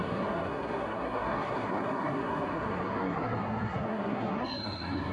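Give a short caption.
Diesel engines of double-deck buses running as they move around a bus stand, a steady loud rumble and clatter.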